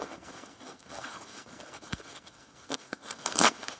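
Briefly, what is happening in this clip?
The umbrella's fabric canopy being cut open by hand: irregular short snips and rips, with the fabric rustling between them.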